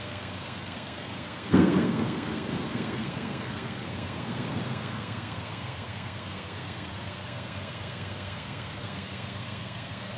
Martin Goodman Trail, Toronto, ON, Canada - WLD 2018: Unwin Ave.
Rustling poplar leaves, birds, cars crossing metal bridge, light aircraft.
18 July 2018